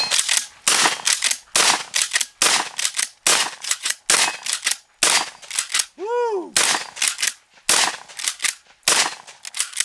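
Mossberg Shockwave 590M 12-gauge pump-action shotgun firing shot after shot for about ten seconds, with the pump worked between shots.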